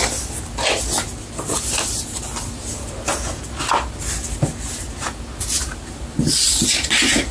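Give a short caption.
Paper and card being handled on a table: glossy album booklets, a folded poster and photocards being moved and set down. Light rustles and taps.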